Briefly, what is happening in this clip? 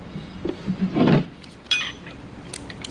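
Scattered light metal clicks and clinks of a washer and nylock nut being fitted by hand onto a gyrocopter rotorhead's teeter bolt, and of hand wrenches being handled.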